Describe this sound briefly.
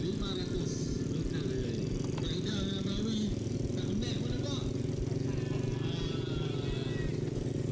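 Off-road vehicle engine running steadily at low revs, with voices talking over it.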